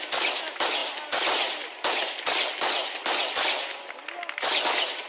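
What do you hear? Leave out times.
Small-arms gunfire aimed at a kamikaze drone.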